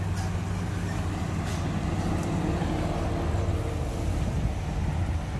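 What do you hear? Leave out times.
Loaded dump truck's engine running steadily as the truck drives slowly past across a dirt lot.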